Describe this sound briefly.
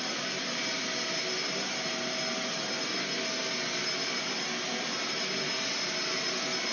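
Shark Navigator Swivel upright vacuum cleaner running steadily on carpet, with a steady high whine over its motor noise.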